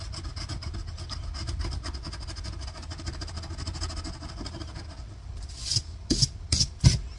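Fingertip scratching at a holographic scratch-off sticker on a paper card, a fast, even rubbing. Several sharper, louder scrapes and taps come near the end.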